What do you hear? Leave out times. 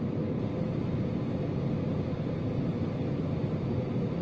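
Steady roar of an Airbus A320's engines and rushing air heard inside the passenger cabin during descent on approach to landing, with a faint steady hum.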